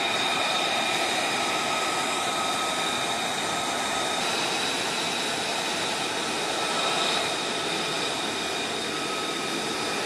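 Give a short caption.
Lockheed Martin F-35A Lightning II's single Pratt & Whitney F135 turbofan running at low power on the ground during taxi: a steady high-pitched whine made of several held tones over a rushing noise.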